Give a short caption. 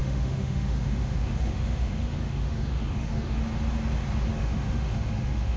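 1967 Chevrolet Camaro's engine and exhaust droning steadily inside the cabin at highway cruise, with road and tyre noise.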